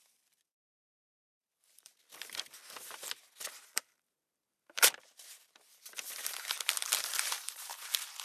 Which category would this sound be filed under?
Sound effects > Objects / House appliances